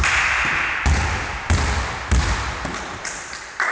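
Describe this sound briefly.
A basketball bouncing on a wooden gym floor and striking the rim and backboard during three-point shooting, each impact echoing in the large hall. There are several bounces and shots.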